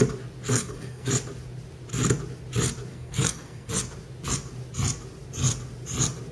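Scissors cutting across a thick terry-cloth hand towel in steady, repeated snips, about two a second.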